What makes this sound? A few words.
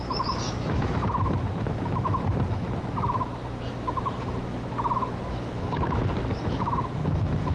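bird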